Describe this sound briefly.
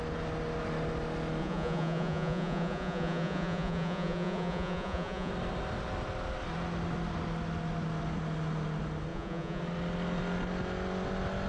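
Kawasaki GT 550's air-cooled inline-four engine running on the move at a steady cruising pace, with wind noise underneath.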